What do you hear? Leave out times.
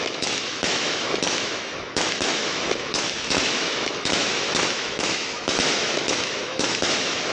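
A 25-shot, 30 mm consumer firework cake firing.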